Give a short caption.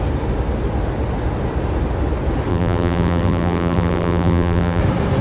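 English Electric diesel-electric locomotive engine idling in a steady low rumble.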